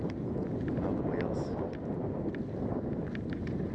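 Wind buffeting the microphone, a steady low rumble with faint crackles.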